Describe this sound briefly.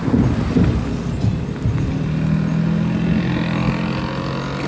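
A passing engine.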